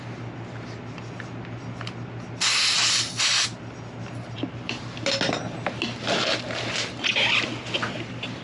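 Air hissing out of a motorcycle tyre's valve as the tyre is deflated, in a loud spurt about two and a half seconds in and a shorter one just after. From about halfway, a tyre lever clicks and scrapes against the spoked rim as the tyre bead is broken loose.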